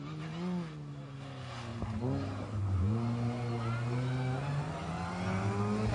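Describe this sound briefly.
Rally car engine at hard revs through a hairpin, its note wavering.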